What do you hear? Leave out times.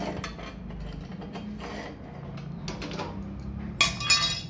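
A slotted metal ladle stirring sugar syrup in a metal kadhai, scraping and knocking against the pan in repeated irregular strokes.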